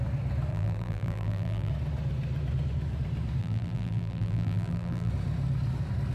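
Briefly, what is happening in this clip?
Touring motorcycle engine with true dual exhaust and a high-flow air cleaner, idling steadily and loudly.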